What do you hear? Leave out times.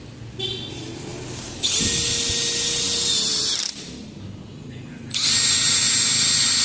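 Makita DDF489 18V brushless cordless drill with a long auger wood bit, spinning free with no load: a steady high motor whine.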